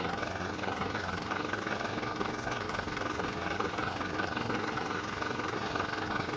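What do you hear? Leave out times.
Fiat 640 tractor's four-cylinder diesel engine idling steadily while its hydraulics work the front loader at idle speed.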